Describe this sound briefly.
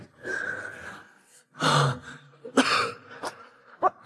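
A person coughing repeatedly in short, irregular bursts, a few of them in quick pairs, the last ones weaker.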